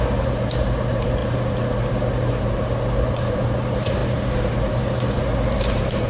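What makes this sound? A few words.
computer mouse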